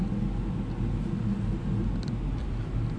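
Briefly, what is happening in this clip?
Water draining from a lapidary cabbing machine's pan down a clear plastic drain hose into a plastic bucket.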